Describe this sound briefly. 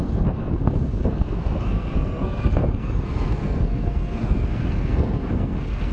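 Wind buffeting the microphone: a loud, steady low rumble that covers everything, with fainter, uneven harbour sounds above it.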